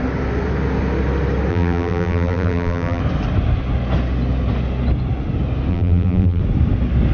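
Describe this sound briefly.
Diesel engine of a Case wheel loader running under load, rising and falling in pitch as it revs, with crashing and scraping of sheet-metal siding and timber as the bucket pushes into a shed wall.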